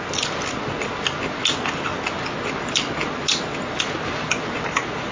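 Close-miked chewing of beef sushi: irregular soft wet mouth clicks and smacks, about eight of them, over a faint steady hiss.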